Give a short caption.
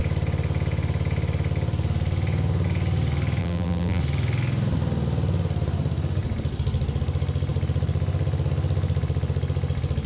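Freshly rebuilt Briggs and Stratton model 23A single-cylinder, air-cooled engine running steadily on its first cold start. Its speed wavers a little a few times.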